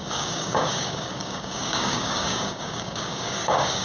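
Hands squeezing and kneading soft dough and loose flour in a metal mixing bowl: a faint soft rustling, with two light knocks, one just under a second in and one near the end.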